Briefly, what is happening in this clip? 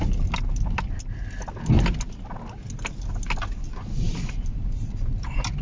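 Inside a car jolting along a rough, rutted dirt road: a steady low road rumble under constant small rattles and clicks from the cabin.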